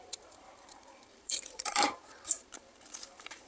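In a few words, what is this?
scissors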